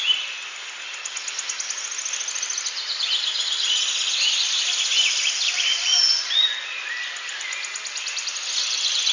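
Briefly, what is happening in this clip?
Songbirds singing in a dense woodland chorus: overlapping chirps and fast trills.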